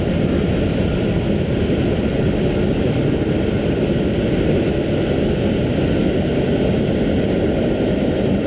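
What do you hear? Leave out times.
Steam-hauled passenger coaches rolling steadily past, their wheels clicking over the rail joints.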